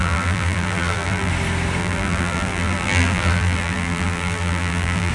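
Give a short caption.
Steady engine hum of a portable light tower's generator.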